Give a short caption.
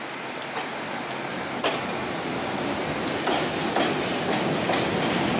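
R68A subway train pulling out of an elevated station: a steady rail rumble that grows louder as it gets under way, with sharp clacks of the wheels over rail joints.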